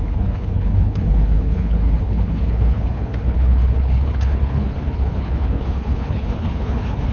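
A steady low rumble under a rushing hiss, swelling a little about half a second in and again near the middle, with a few faint clicks.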